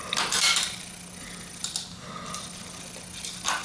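A short cluster of clicks and a scrape about half a second in, then a couple of faint ticks: the steel brake cable being pulled tight through a bicycle rim brake caliper that is held squeezed shut.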